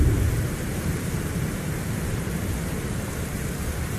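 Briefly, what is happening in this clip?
Heavy rain falling steadily, with rolling thunder.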